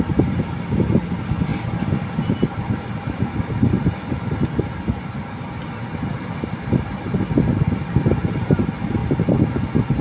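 Car cabin noise while creeping forward in slow traffic: a low rumble with many irregular short knocks, dipping briefly about halfway through.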